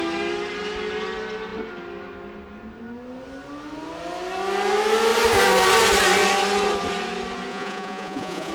Jacksons Ln, Scarborough, UK - olivers mount road racing ... 2021 ...
bob smith spring cup ... 600cc heat 3 race ... dpa 4060s to MixPre3 ...